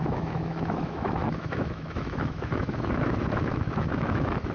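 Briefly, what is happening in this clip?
Yamaha 130 hp outboard motor running the boat at speed, with water and wind rushing past.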